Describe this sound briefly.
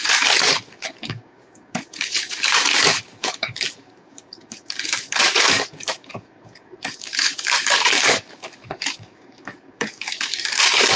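Shiny foil wrappers of Panini Prizm basketball retail card packs being ripped open and crumpled, one pack after another.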